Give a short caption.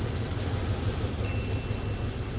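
Steady low rumble and running noise of a moving vehicle, with a few faint clicks.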